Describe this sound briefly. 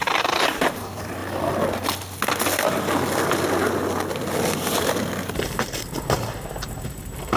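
Skateboards rolling over concrete and asphalt, with many sharp wooden clacks of boards popping and slapping down as skaters try tricks on a low concrete ledge.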